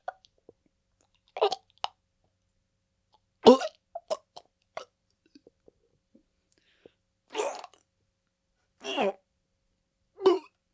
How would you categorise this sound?
Sound effects > Human sounds and actions